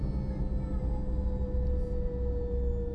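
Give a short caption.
Cockpit noise of a Learjet 45 rolling out on the runway: the steady whine of its turbofan engines slowly falling in pitch over a low rumble.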